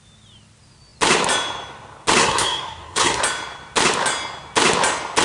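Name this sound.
pistol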